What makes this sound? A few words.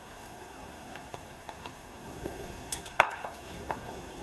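flour sifter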